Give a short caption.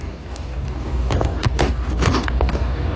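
Handling noise from a phone being moved close to the microphone.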